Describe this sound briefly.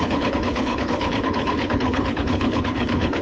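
Coal-fired 7½-inch-gauge live-steam model of a Long Island Rail Road H-10 2-8-0 running under steam, heard up close from alongside: fast, steady, rhythmic exhaust beats mixed with the clatter of its rods and wheels.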